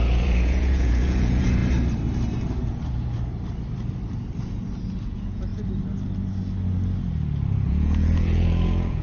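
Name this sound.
traffic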